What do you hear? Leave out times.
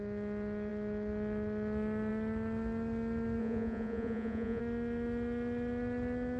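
2009 Triumph Street Triple 675's three-cylinder engine, with a Leovince GP 3-2 exhaust and dB killer, being ridden hard.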